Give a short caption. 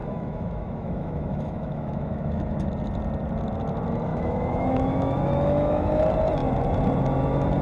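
Race-prepared Nissan GT-R R35's twin-turbo V6 with an aftermarket exhaust, heard from inside the car under hard track driving. The engine note climbs in pitch through the gears, breaks at each quick upshift, and falls away as the car slows for corners.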